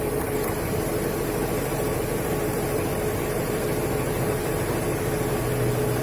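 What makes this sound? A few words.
machinery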